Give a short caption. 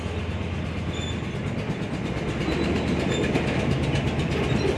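Komatsu bulldozer's diesel engine running steadily under load while pushing sand.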